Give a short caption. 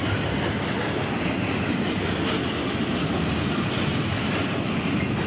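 Double-stack intermodal container train of well cars rolling past at close range. Its steel wheels make a steady, loud rumble on the rails with faint, irregular clicks.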